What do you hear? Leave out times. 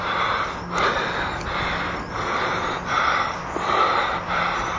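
A person breathing hard and fast.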